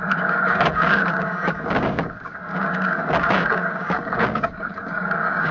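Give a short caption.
Rowing shell under way with the crew rowing: water rushing along the hull and oars knocking in their oarlocks.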